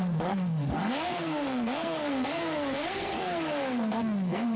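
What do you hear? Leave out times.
Kawasaki inline-four superbike engine revved through a loud exhaust in a string of quick throttle blips, each rising and falling in pitch.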